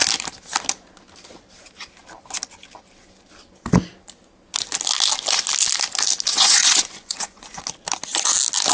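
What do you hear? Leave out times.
Foil hockey card pack wrappers from an Upper Deck Series 1 blaster being torn open and crinkled, in three spells of tearing and rustling.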